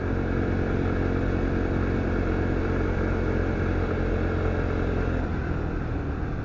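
X-Pro Vader 125cc motorcycle's single-cylinder four-stroke engine running steadily while riding, with wind and road noise over it; the steady engine note changes about five seconds in.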